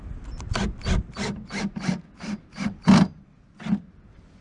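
Small ratchet wrench tightening the nut of a metal U-bolt mounting clamp, in about ten short rasping ratchet strokes at roughly three a second that stop about a second before the end.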